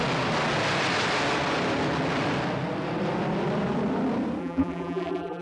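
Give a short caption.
Jet aircraft engines with a continuous rushing roar and a high steady whine.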